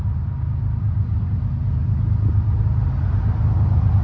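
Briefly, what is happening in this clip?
BNSF GE ES44C4 diesel-electric locomotive approaching and passing.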